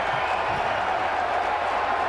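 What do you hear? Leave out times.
Ice hockey arena crowd cheering and applauding steadily in reaction to a goal.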